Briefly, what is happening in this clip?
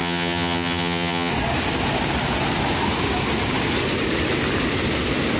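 Steady rush of a waterfall pouring down over rocks.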